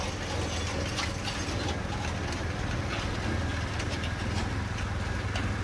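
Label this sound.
tractor engine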